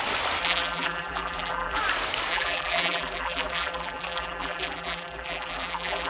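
Pool water splashing and sloshing as a hippopotamus and her calf play in it, with distant voices of onlookers underneath.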